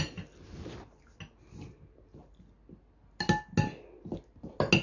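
A metal fork clinking and scraping against a ceramic plate while eating: a sharp clink right at the start, soft scrapes, then a few louder ringing clinks near the end.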